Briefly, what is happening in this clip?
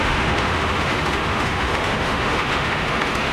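Steady rain: a soft, even hiss with scattered light drop ticks.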